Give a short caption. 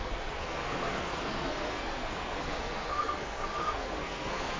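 Ocean surf washing onto a sandy beach.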